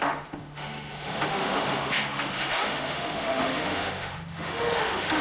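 Plough plane cutting a groove along a wooden frame rail: the iron shaving the wood in rasping strokes, with a short pause soon after the start as one stroke ends and the next begins.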